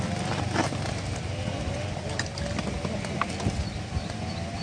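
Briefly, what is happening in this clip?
Scattered light clicks and knocks as fishing rods are handled in a metal rod rack.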